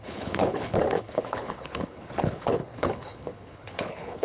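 A large kitchen knife forced through a live rock lobster's shell from the underside to dispatch it: a run of irregular sharp cracks and crunches of breaking shell, about ten in all.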